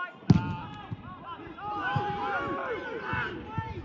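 A football kicked with a single sharp thump about half a second in, followed by several players shouting and calling over one another.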